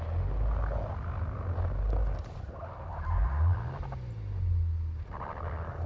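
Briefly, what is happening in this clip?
Jeep Grand Cherokee's engine working hard as it tries to climb a snowy slope, over a heavy low rumble.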